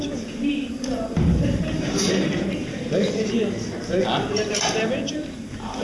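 Indistinct talking in the room, with a low thump a little under one and a half seconds in and a couple of sharp metallic clinks later on.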